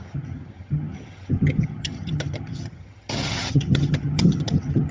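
Computer keyboard being typed on: irregular key clicks with dull low thumps, and a brief burst of hiss a little after three seconds in.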